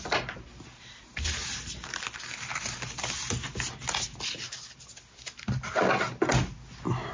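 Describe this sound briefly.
Stacks of trading cards being handled and put away: irregular rustling and crinkling.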